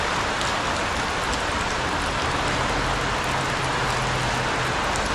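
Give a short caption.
Steady rushing noise of a flooded river running high.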